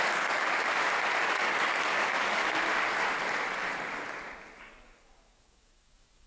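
A large audience applauding steadily, then fading out and stopping about four and a half seconds in.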